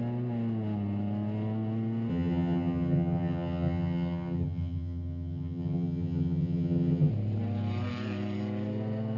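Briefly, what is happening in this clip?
Chevrolet Chevy race car's four-cylinder engine heard from inside the cabin at racing speed. It climbs through the revs and drops in pitch at each gear change, with deeper dips and recoveries where it slows for corners.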